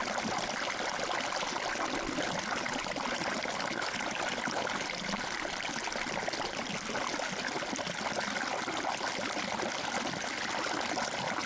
La Calera, Cundinamarca, Colombia - Colibries y varios pàjaros cantando.
En una Ericacea se reunen carias aves en sus perchas.